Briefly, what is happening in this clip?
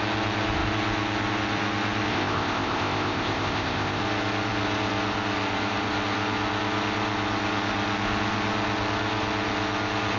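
Paramotor engine and propeller running steadily at cruise power in flight, with the airflow rushing past.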